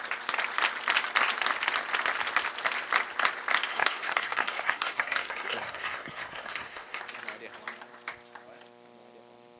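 Audience applauding at the end of a lecture: dense clapping that starts just after the beginning, holds strong for about five seconds, then thins out and dies away near the end.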